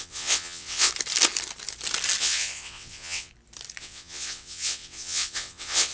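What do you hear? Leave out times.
Plastic trading-card pack wrappers crinkling as they are handled and torn open, with cards shuffled in hand, in an irregular crackle full of sharp snaps.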